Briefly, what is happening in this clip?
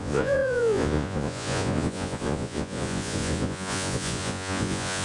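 Wind buffeting the microphone on an open boat at sea, over the steady low hum of the boat's motor.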